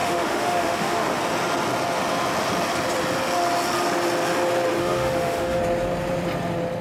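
Massey Ferguson 6150 tractor working hard under load, driving a JF FCT 850 trailed forage harvester whose chopper and blower run steadily, throwing cut grass through the spout into the trailer. The sound cuts off sharply near the end.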